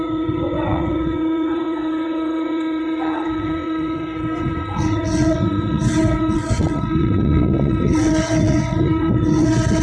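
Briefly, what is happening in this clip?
Heavy industrial machinery running with a steady hum of several held tones.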